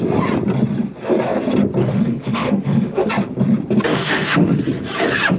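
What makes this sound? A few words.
hand tool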